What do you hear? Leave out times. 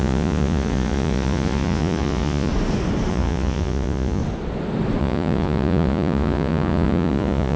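Steady city street noise: traffic rumble mixed with wind buffeting the microphone.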